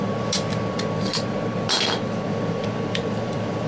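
Several short, sharp metallic clicks and clinks from Browning Buck Mark .22LR pistols being handled as they are cleared. The loudest comes about two seconds in.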